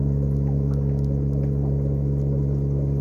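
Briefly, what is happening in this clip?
Aquarium pump running with a steady, even hum and a faint watery trickle.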